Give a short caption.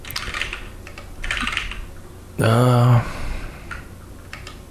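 Fast, irregular keystrokes on a ZSA Moonlander split keyboard during timed typing practice, in faint clusters of clicks.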